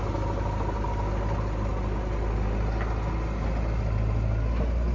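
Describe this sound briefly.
JCB 3DX backhoe loader's diesel engine running, its speed rising and falling as it works.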